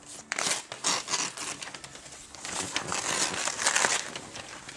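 Newspaper gift wrapping crinkling as it is pulled open by hand, in two rough bursts: a short one about a second in and a longer one around three to four seconds in.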